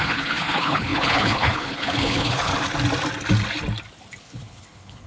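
Water poured from a plastic bucket into a half-full tub, splashing steadily for about four seconds and then stopping.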